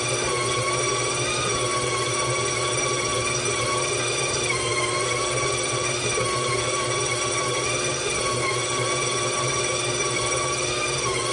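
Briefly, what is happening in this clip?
KitchenAid stand mixer running, its motor giving a steady high whine as the dough hook kneads bread dough in the steel bowl; the pitch dips slightly now and then.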